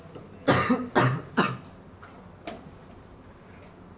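A person coughing three times in quick succession, followed about a second later by a single sharp click.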